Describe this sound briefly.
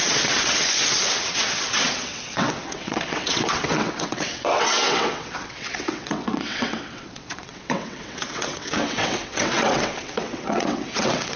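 Plastic packaging crinkling and rustling in irregular bursts as it is handled and cut open, with crackles and scrapes.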